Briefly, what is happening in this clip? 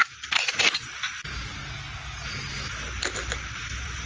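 Ornate metal-capped Flower Knows lipstick tubes being handled and set into a clear acrylic display case.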